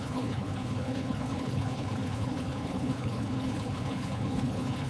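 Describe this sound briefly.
Steady mechanical hum of a kitchen appliance's fan or motor running, with several steady tones and no change in level.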